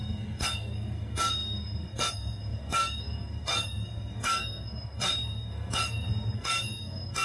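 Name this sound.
hammer on anvil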